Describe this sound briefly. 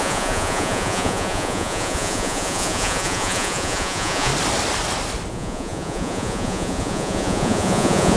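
Ocean surf: waves breaking and washing up a beach as a steady rush of noise that swells and eases.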